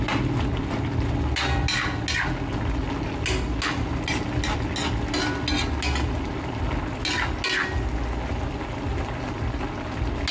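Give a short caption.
Metal spatula stirring and scraping jackfruit in a stainless steel wok, with many sharp clicks against the pan.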